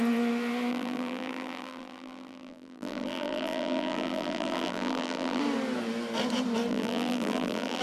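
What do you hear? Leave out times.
Small racing saloon-car engines revving hard and lifting off over and over.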